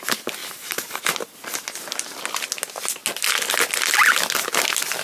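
Packaging being crinkled and handled as it is opened, a run of small irregular crackles that grows busier in the second half.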